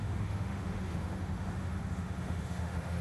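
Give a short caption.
Jeep Wrangler engine running steadily at low revs as the Jeep crawls up a rock step.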